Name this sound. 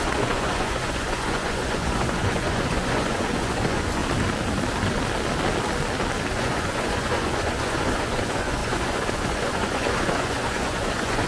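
rain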